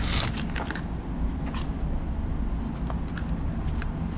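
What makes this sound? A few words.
packaging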